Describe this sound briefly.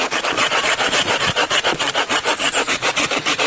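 Folding hand saw cutting through a branch of dead-standing hardwood with quick, even back-and-forth strokes, in three spells with short pauses between them. A few sharp knocks stand out among the strokes.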